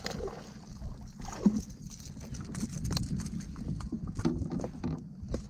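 Electric trolling motor running with a low steady hum, under a string of small clicks and knocks from a baitcasting reel and rod being handled.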